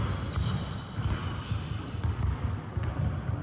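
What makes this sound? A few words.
basketball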